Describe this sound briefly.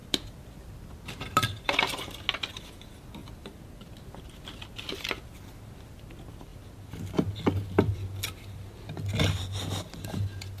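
Objects being handled.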